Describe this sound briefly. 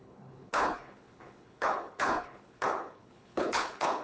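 A slow clap by a small group.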